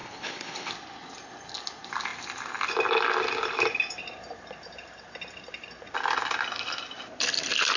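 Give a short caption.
Kitchen sounds of making pour-over coffee.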